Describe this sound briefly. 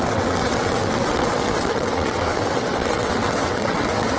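Strings of red firecrackers laid out in a carpet on the road going off all at once in a dense, unbroken crackle of rapid bangs, loud and steady.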